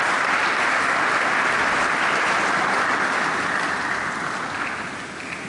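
Audience applauding steadily, dying away toward the end.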